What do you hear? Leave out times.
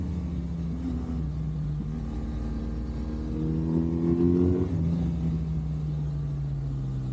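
BMW R1200 GSA motorcycle's boxer-twin engine under way, its pitch falling as the bike slows for bends and rising again as it accelerates out of them.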